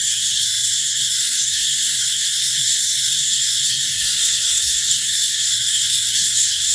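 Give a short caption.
Steady high-pitched drone of forest insects, an unbroken hiss that does not change.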